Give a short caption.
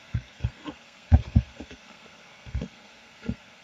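Irregular soft clicks and low thumps of a computer mouse and keyboard being worked: repeated key presses and mouse clicks.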